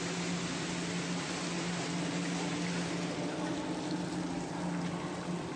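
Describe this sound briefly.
Indoor fountain jets splashing steadily into a shallow pool, with a low steady hum underneath.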